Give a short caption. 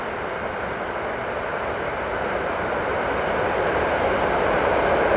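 An approaching electric freight train, hauled by two electric locomotives, gives a steady rushing noise that grows gradually louder as it nears across a railway bridge.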